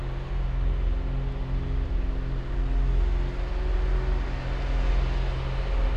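Diesel engine of a tracked logging harvester running steadily under load with a low hum.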